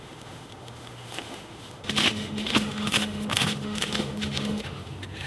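Wooden digging stick jabbing and scraping into clay soil: a string of sharp strikes starting a little over one and a half seconds in, over a steady low hum that stops about four and a half seconds in.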